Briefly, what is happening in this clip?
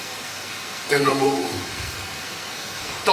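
A man's voice through a microphone, mostly in a pause.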